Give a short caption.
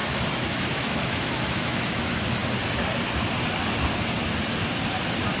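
Water pouring over a dam spillway: a steady, even rush of noise with a heavy low rumble.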